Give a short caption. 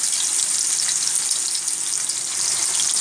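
Masala-coated parrot fish pieces shallow-frying in hot oil on a tawa: a steady sizzle with fine spattering crackles throughout.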